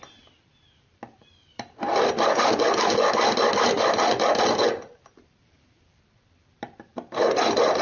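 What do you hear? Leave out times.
A bastard file scraping across the edge of a metal connecting rod and its cap, cutting matching V-notch marks across the joint so the cap goes back on the same way.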